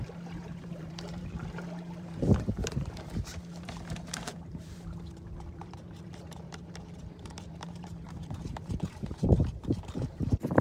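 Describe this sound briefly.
A screwdriver stirring thick flow coat paste in a clear plastic cup, scraping and clicking against the cup in irregular spells. A steady low hum runs underneath.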